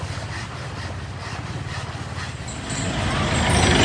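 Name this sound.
jeep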